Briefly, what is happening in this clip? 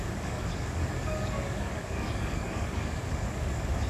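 Hankyu 1000 series electric train pulling into the station, a steady low rumble.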